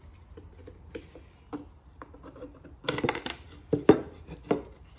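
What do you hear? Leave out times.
Irregular knocks and metal clinks of a piston and connecting rod, screwdrivers and loose piston rings handled and set down on a wooden workbench, while seized rings are being worked off an old piston.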